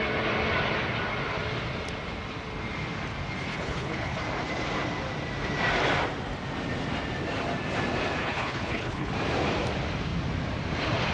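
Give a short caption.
Jet airliner's engines on approach to land: a steady rumble with a high whine that slowly falls in pitch.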